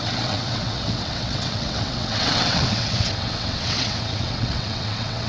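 Tractor-driven maize-stalk chopper running steadily while dry stalks are fed through it, a low engine hum under a rushing, shredding noise. The chopping noise surges twice midway and grows louder near the end.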